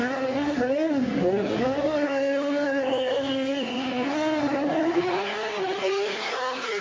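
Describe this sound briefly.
Motorcycle engine revving hard during stunt riding.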